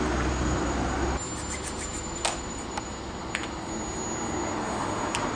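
Steady background noise with a faint high whine, and a few short clicks as a laptop is worked. A low hum drops out about a second in.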